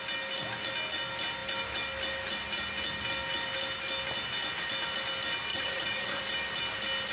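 A railroad grade-crossing bell ringing in rapid, even strikes, about four a second, each leaving a ringing metallic tone. It starts suddenly, with the crossing signal activated by an approaching train.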